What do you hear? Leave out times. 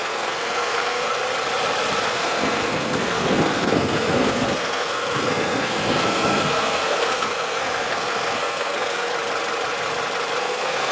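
Car engine idling steadily while the automatic transmission is shifted into gear.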